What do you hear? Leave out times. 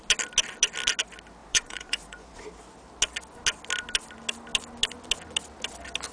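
Light metallic clicks and taps in irregular clusters from handling the parts of an antique Singer 15K80 hand-crank sewing machine while it is threaded.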